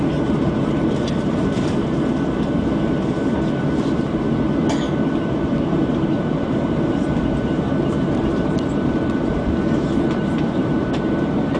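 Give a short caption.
Cabin noise inside a Boeing 737-700 taxiing, with its CFM56-7B engines at low power: a steady rumble with a thin steady whine over it and a few faint clicks and rattles.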